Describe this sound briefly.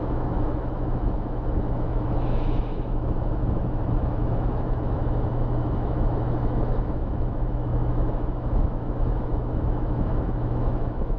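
Touring motorcycle cruising at highway speed: a steady engine hum under wind and road noise.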